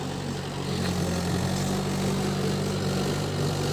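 Mahindra 575 tractor's four-cylinder diesel engine running steadily while hauling a trolley loaded with soil, getting a little louder about half a second in.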